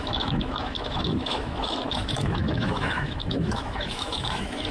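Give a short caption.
Bicycle ridden along a dirt forest trail: tyres crunching and the bike rattling over small bumps, with wind rumbling on the microphone.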